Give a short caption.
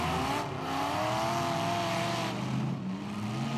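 Engines of several demolition-derby pickup trucks revving hard at once, their pitch repeatedly rising and falling.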